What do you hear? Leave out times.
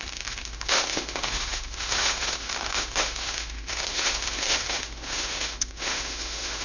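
Clear plastic wrap around a bundle of small bags of diamond painting drills crinkling as hands handle it and pull it open. It is a continuous crackle broken by frequent sharper, louder crinkles.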